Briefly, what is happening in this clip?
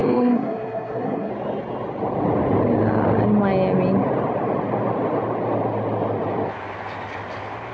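Road traffic on a highway.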